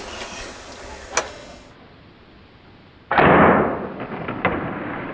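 A bow being shot: a sudden loud release about three seconds in that dies away within a second, followed by a few light clicks.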